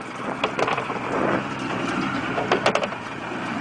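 Mercury 90 outboard motor idling steadily, with a few sharp knocks and clatters as water skis are handled on the boat, most of them about three seconds in.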